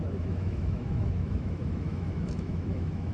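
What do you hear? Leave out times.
Open-air ambience: a steady low hum under scattered, indistinct voices of people nearby.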